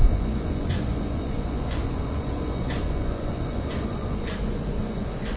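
A short thump right at the start, then faint, steady high-pitched chirping of crickets.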